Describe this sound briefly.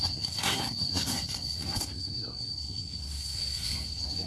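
A cricket's steady high trill runs under a low steady rumble, with occasional short clicks and rustles of things being handled close by.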